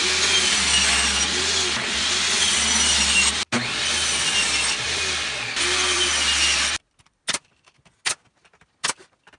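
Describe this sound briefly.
Table saw running and cutting a sheet of 3/4-inch plywood.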